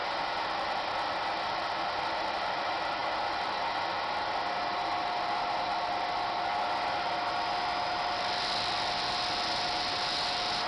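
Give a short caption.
Electric spindle motor spinning a sanding disc with a steady whine.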